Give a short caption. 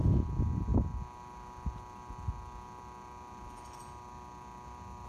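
Automatic transmission fluid exchange machine running with a steady electric hum and whine.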